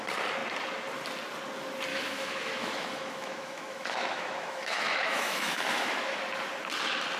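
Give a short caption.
Hockey skate blades scraping and carving across the ice in repeated short strokes, with occasional thuds and knocks from goalie pads, stick and puck. A steady hum runs underneath.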